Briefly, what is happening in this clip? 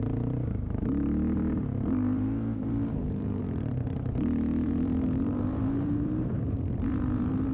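Yamaha Raptor 660 ATV's single-cylinder four-stroke engine through aftermarket Yoshimura pipes, pulling hard from a stop.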